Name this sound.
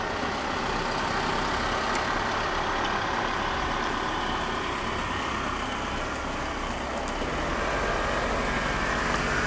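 bus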